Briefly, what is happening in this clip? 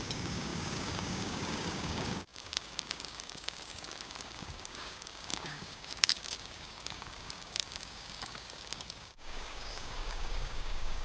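Steady rain falling through the forest onto the tarp, with a freshly lit campfire crackling and popping in sharp clicks.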